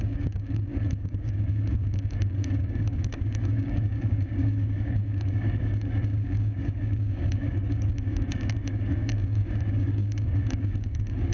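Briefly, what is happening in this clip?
Steady wind rumble on the microphone of a camera riding along in a bicycle race, with scattered light clicks throughout.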